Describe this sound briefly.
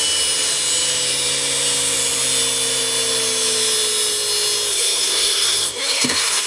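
Angle grinder spinning up and grinding metal.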